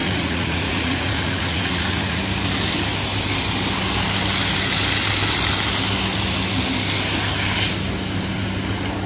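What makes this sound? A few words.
cleaning machine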